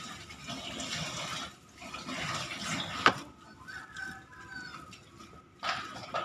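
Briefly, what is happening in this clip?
Hands squeezing and mixing mashed boiled cassava with grated coconut and sugar in a plastic bowl, a soft wet squishing.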